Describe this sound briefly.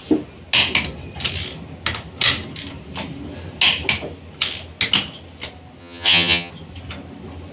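Sharp metallic clicks of a ratchet wrench with a long handle, irregular single clicks and short runs, as the bolts on a bare engine block's crankshaft bearing caps are tightened.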